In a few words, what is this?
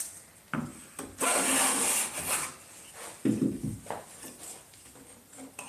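hand plane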